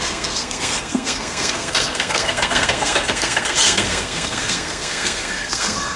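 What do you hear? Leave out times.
Steady background ambience with a few scattered faint clicks and knocks.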